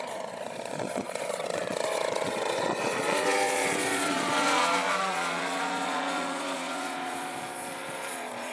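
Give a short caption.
Propeller of an Extra 330SC radio-controlled aerobatic model plane, its pitch swinging up and down quickly as the throttle is worked while it hovers nose-up near the ground.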